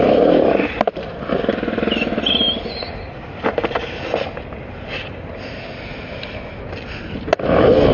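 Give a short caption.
Skateboard wheels rolling over smooth concrete, a loud steady rolling rumble with a few sharp clacks along the way.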